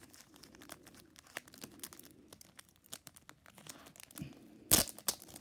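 Clear plastic wrapping crinkling and rustling under hands as sealed baseball cards are unwrapped, with one short, louder crackle of the plastic about four and a half seconds in.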